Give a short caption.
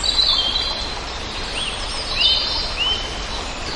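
Woodland ambience: small birds chirping and calling at irregular intervals over a faint steady hiss.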